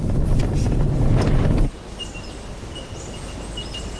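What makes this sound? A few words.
car interior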